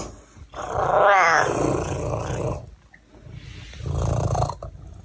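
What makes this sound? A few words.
cat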